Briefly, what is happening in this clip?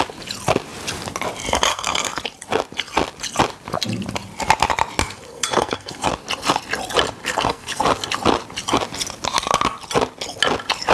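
Ice being bitten and crunched between the teeth, close to the microphone.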